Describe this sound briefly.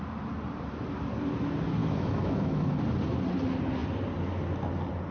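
Phone being handled close to its microphone.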